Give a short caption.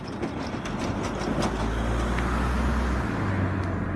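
An estate car towing a small flatbed trailer drives over a railway level crossing and past.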